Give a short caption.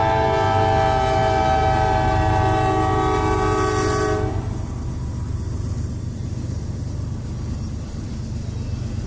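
CSX freight locomotive's multi-chime air horn sounding five blasts: a short one, three long ones.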